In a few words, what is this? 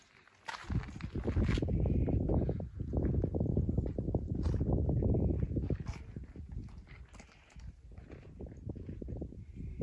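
footsteps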